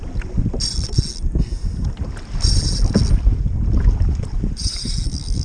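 Wind buffeting the kayak-mounted camera's microphone over water moving around the kayak, with short hissing bursts about every two seconds.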